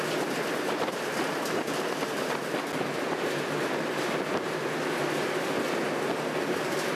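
Car ferry under way: a loud, steady rush of noise with no distinct tones.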